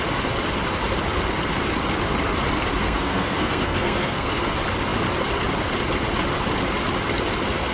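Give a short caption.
Steady rushing of a shallow stream flowing over stones, with a low rumble underneath.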